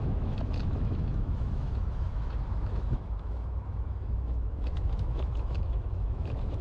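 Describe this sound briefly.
Wind buffeting the GoPro's microphone during an off-road e-bike ride, a heavy low rumble throughout, with scattered clicks and rattles from the bike over rough ground.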